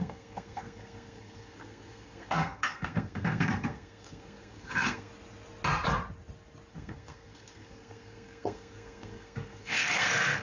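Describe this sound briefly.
Metal food tins knocking and clicking against each other and a wooden worktop as they are stacked.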